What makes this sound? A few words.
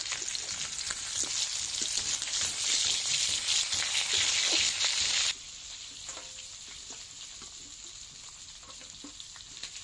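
frying fish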